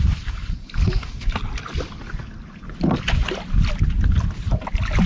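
Low rumble and a few short knocks on a bass boat as a fish is scooped up in a landing net, with water splashing near the end.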